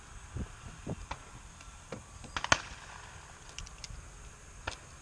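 Irregular clicks and knocks from a model airplane's airframe and camera mount as the plane is handled, the sharpest about halfway through, over a low rumble.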